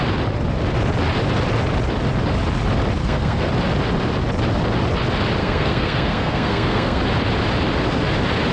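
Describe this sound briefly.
Loud, steady wind buffeting on the microphone over a low rumble from a moving vehicle.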